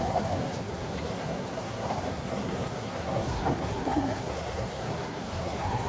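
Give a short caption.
Heavy wind-driven rainstorm.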